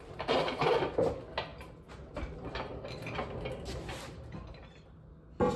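An engine assembly on its cradle being pushed across a concrete garage floor: loose metal parts rattle and clank, loudest in the first second or so, with one sharp metallic knock near the end.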